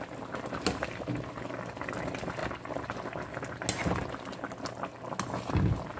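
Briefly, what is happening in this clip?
Chicken tinola broth boiling in an open pot, bubbling steadily, with a metal ladle clinking sharply against the pot several times as it is stirred.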